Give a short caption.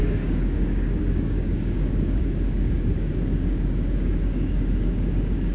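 Steady low rumble of street traffic.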